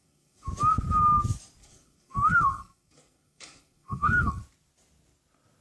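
Three short loud whistles, about a second and a half apart: the first rises and holds its note, the next two rise and fall, each with a breathy rumble beneath.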